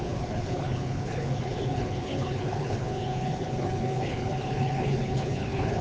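Bangalore Namma Metro train running along its elevated track, heard from inside the carriage: a steady rumble with a faint whine held at one pitch.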